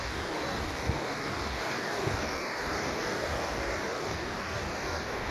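Steady rush of sea surf breaking on rocks at the foot of a cliff, with wind buffeting the microphone in a few low thumps.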